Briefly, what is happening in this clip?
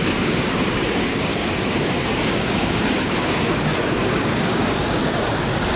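A river in flood after heavy rain rushing past below a bridge: a steady, loud noise of fast-moving water that does not change.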